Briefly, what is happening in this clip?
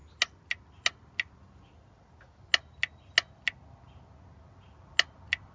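Torque converter clutch lockup solenoid in a drained GM 200-4R transmission clicking sharply as 12-volt power is applied and released at its pigtail connector. There are eleven quick clicks in three short runs, a sign that the solenoid is working.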